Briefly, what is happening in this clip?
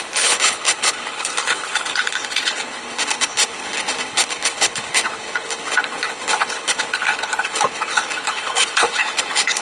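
Small screws and a black metal rigging bracket clinking and rattling as they are handled and fitted against a speaker cabinet, in scattered clusters of clicks.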